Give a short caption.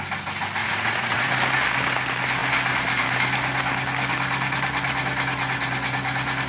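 Tractor engine driving a PTO-powered rope tree shaker that shakes a walnut tree.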